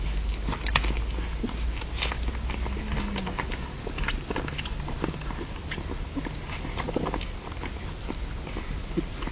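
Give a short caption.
Puppies suckling from their mother: faint, irregular wet clicks and smacks of nursing, over a steady low hum.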